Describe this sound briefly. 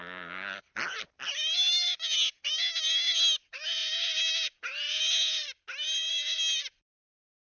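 Wild boar grunting in short low calls.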